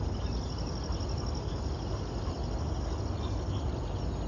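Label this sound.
insects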